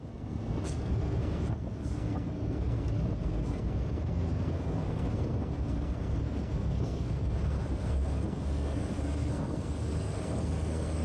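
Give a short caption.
A truck's engine running hard at speed, heard from inside the cab, over steady road and wind noise, with occasional short thumps.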